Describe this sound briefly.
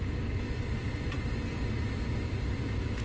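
Steady low rumble of running boiler-room machinery, with a couple of faint clicks.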